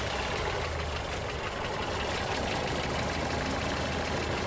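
A vehicle engine idling steadily, with a low hum and a fast rattle.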